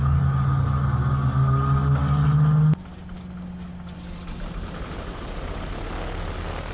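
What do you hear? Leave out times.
A North American NA-64 Yale's Wright R-975 Whirlwind nine-cylinder radial engine running steadily at low taxi power. It is loud from inside the cockpit.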